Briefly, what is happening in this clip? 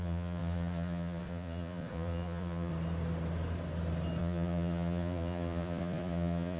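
Kubota DC70 combine harvester running steadily at working speed: a constant low engine drone under a broad rush of machinery noise.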